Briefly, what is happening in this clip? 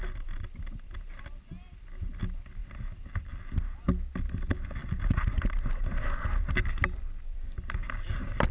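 ATV engine running as the quad rides over a snowy trail, a low rumble heard through a helmet-mounted camera, with many sharp knocks and rattles from the bumpy ride.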